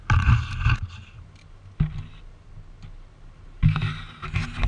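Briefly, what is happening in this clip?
Sportfishing boat noise.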